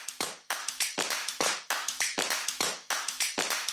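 A quick rhythm of sharp claps and taps, about four a second, some louder than others.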